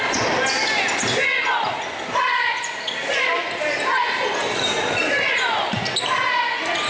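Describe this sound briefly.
Basketball game in play on a hardwood gym court: the ball bouncing and dribbling, with shouting voices from players and crowd throughout.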